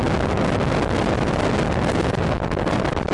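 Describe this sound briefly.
Zongshen electric race motorcycle at racing speed, heard from its onboard camera: a steady rush of wind over the microphone with the electric motor's whine faintly beneath it.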